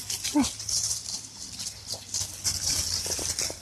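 Dry fallen leaves rustling and crackling under running puppies and footsteps: a scatter of small, light crackles throughout.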